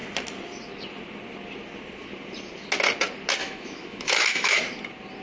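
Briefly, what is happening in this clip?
Metallic clicks and clacks from a locally made 8mm automatic rifle as its box magazine is taken out and put back and its action is handled.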